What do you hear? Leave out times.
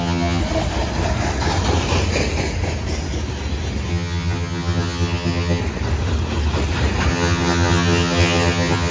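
CSX freight train led by two GE diesel locomotives, an ES40DC and a CW44AC, approaching and passing close by.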